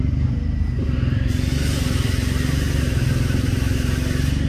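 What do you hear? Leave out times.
A steady low engine-like rumble, as of a motor vehicle running.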